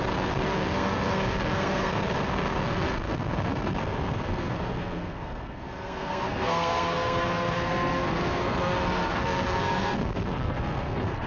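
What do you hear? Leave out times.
Onboard sound of a Suzuki RGV250 two-stroke twin at racing speed under heavy wind rush.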